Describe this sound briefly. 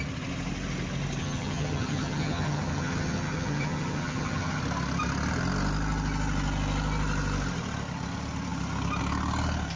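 Off-road 4x4's engine working under load on a steep climb.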